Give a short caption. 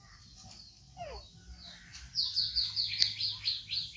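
Birds chirping and calling in the background.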